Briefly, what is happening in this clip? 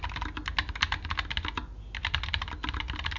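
Fast, continuous typing on a Keychron S1 low-profile mechanical keyboard with Gateron Low Profile Red linear switches and LSA double-shot PBT low-profile keycaps: a dense clatter of keystrokes.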